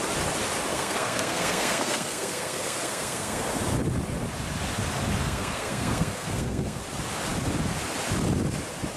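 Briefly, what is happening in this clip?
Surf washing on a sandy beach.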